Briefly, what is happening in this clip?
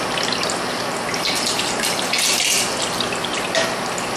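Canned diced tomatoes and their juice dripping and plopping from tilted cans into a stockpot.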